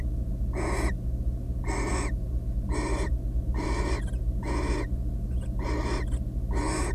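Barn owl giving its rasping, hissing snore call over and over, each call short and coming about once a second.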